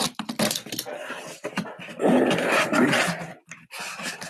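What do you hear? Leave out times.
Cardboard packaging being opened and handled by hand: intermittent rustling, tearing and scraping, with a few sharp knocks.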